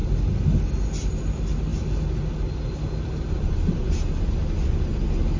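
Steady low rumble of a car moving slowly in stop-and-go traffic, heard from inside the cabin.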